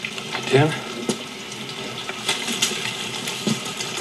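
A man calling out once, a short questioning call about a second in, over a faint background of scattered drips and ticks.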